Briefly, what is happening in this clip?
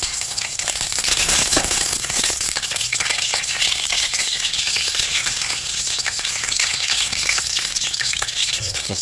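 Two small brown anoles frying in hot olive oil in a small pan, sizzling and crackling steadily.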